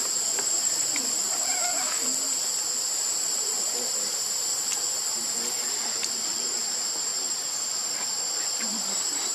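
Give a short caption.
Steady chorus of insects: a continuous high-pitched buzz, with a few faint clicks.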